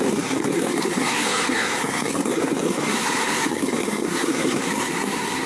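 Volleys of fireworks and firecrackers going off in a dense, loud crackle of bangs that swells in waves, with a whistle falling in pitch about a second in.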